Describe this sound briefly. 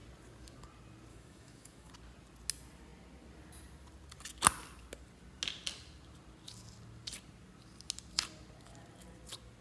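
Fingers poking and pressing store-bought slime in small plastic tubs: irregular sharp clicks and soft sticky squishes, two of them much louder than the rest.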